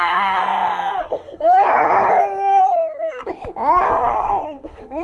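Baby crying loudly in a string of cries, each about a second long, rising and falling in pitch.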